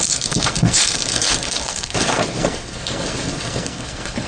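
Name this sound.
card pack wrapper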